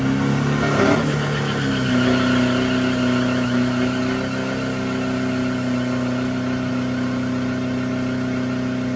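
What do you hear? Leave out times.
Modified pickup truck's engine held at high revs during a burnout, the rear tyre spinning in smoke.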